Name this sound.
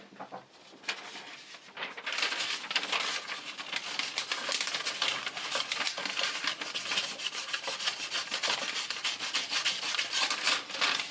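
paper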